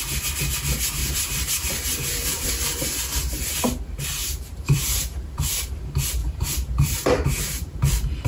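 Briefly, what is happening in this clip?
A brush scrubbing wet pigment across a carved wooden printing block.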